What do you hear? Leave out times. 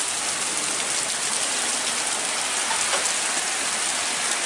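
Steady rain falling, an even hiss of water with single drops ticking close by now and then.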